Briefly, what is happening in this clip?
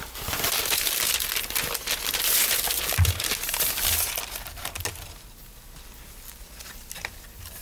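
Crinkling and rustling as a wig is handled and pulled on.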